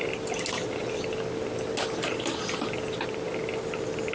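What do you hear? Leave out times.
Soft, irregular clicks and small mouth and movement sounds from the cats in the kennel, scattered over a steady faint hum.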